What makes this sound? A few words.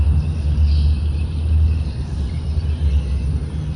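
birds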